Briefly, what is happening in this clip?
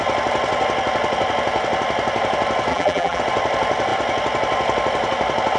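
An engine running steadily with a fast, even chatter that does not let up.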